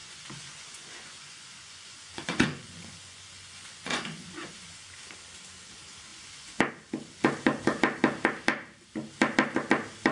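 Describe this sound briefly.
Kitchen knife chopping garlic cloves on a plastic cutting board: a few single cuts.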